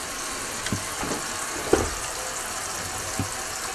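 Skillet of onion and sausage juices simmering with a faint, steady sizzle. A few light clicks of a measuring spoon and flour canister against a small dish come through, the clearest a little over one and a half seconds in.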